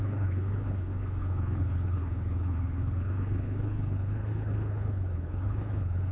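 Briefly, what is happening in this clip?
Engine of a small off-road vehicle running steadily under way, its pitch wavering only slightly.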